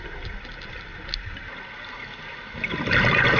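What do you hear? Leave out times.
Scuba diver breathing through a regulator underwater.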